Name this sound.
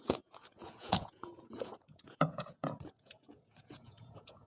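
pani puri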